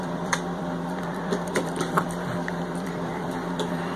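A steady background hum with a handful of short, sharp clicks scattered through it.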